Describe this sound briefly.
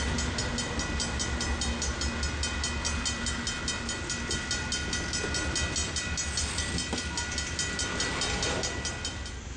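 Diesel freight locomotive blowing its multi-note air horn for a grade crossing.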